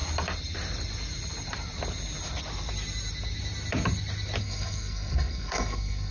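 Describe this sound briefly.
Scattered light taps and clicks over a quiet background.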